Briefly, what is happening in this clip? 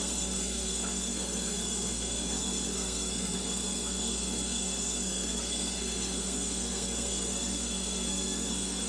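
Old Frigidaire refrigerator, over 20 years old, running, its cooling coils giving a weird steady noise that sounds like running water: a low hum with a hiss and a couple of high steady tones over it.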